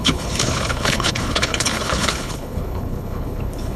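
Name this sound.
paper bag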